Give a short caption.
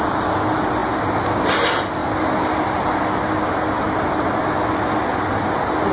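Steady roar of city traffic from busy highways far below a high-rise, a continuous wash with no single vehicles standing out.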